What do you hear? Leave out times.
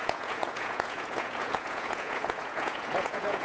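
Audience applauding.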